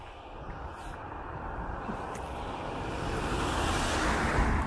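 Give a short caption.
A car passing by on the road.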